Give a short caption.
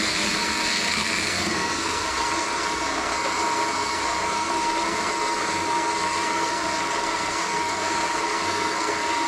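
Sur-Ron electric dirt bike motor spun by its controller during a Hall sensor autotune.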